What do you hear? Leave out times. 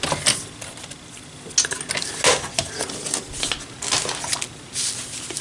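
Sliding paper trimmer cutting through a photo print.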